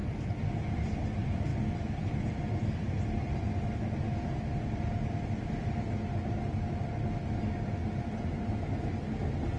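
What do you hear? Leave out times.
Combine harvester running steadily while cutting soybeans: a constant low drone with a steady whine over it.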